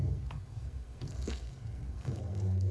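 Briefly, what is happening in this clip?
Soft squishing of wet lauki-and-besan kofta batter being pressed and rolled into balls by hand, with a few light clicks over a low steady hum.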